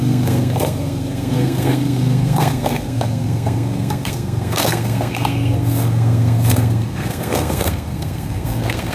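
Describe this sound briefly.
Cement sack crinkling and rustling in gloved hands as dry cement is shaken out onto a pile of soil.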